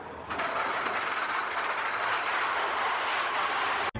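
Big Thunder Mountain Railroad mine-train roller coaster running along its track, a steady loud rushing noise that starts about half a second in.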